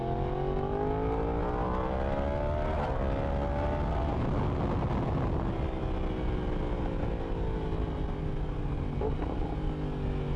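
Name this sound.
motorcycle engine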